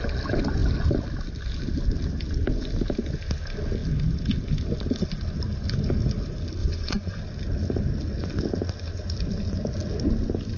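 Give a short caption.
Underwater sound on a freediving descent: a low rumble of water moving past the camera housing, fading gradually, with scattered sharp clicks and crackles throughout.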